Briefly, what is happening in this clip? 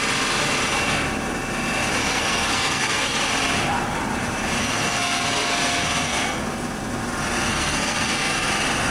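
Cincinnati No. 2 OM centerless grinder grinding a part in through-feed under flood coolant.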